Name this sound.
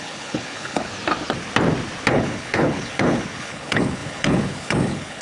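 wood striking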